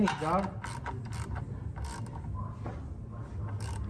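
Hand ratchet clicking in short strokes as a transmission bolt is run in, with a sharper, louder click about four seconds in.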